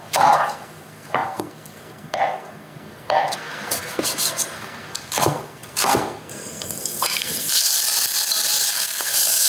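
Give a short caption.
A kitchen knife chopping shiitake mushroom and pork belly on a wooden cutting board: a series of sharp separate chops.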